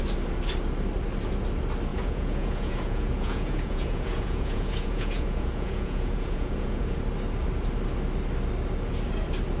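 Inside a 2009 NABI 40-SFW transit bus, heard from the rear: the Caterpillar C13 diesel engine running steadily with road noise, and a few sharp rattles and clicks from the body.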